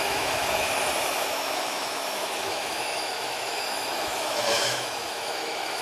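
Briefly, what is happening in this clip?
Portable bandsaw cutting through 5/8-inch round steel bar.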